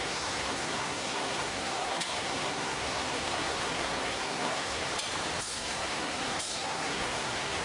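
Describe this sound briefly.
Automatic facial tissue production line running: steady machine noise from the packing machinery and pack conveyor, with faint clatter.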